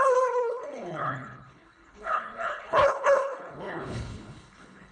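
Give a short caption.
Beagle puppy barking.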